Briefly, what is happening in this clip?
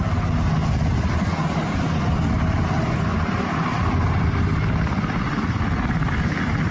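Black Hawk-type military helicopter hovering low over the sea, its rotor and turbine running with a steady, even sound.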